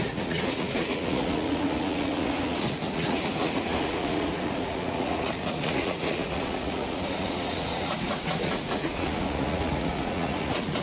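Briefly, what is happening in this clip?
Automatic corrugated cardboard partition assembly machine running at full production: a continuous dense mechanical clatter.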